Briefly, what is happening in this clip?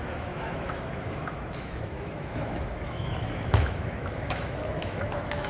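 Table tennis balls clicking off paddles and tables.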